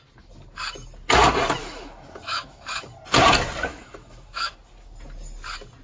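Audi 2.0 TDI engine being turned over slowly by hand with the rocker cover off: two loud strokes about two seconds apart, each sharp at the start and fading over half a second, with lighter clicks in between.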